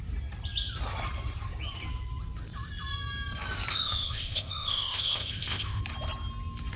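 Monkeys calling: a string of long, drawn-out cries, some holding one pitch and some sliding down, several overlapping.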